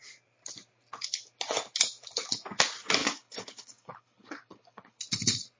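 Cellophane shrink wrap being torn off a cardboard card box and crumpled, a run of irregular crackles and rustles, with a heavier thump from the box being handled near the end.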